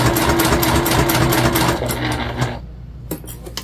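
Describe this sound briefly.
Domestic sewing machine stitching through vinyl.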